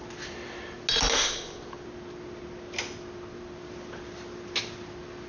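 Metal hand tools clattering and clinking as they are rummaged through: a loud burst of clinks about half a second in, then two single clinks.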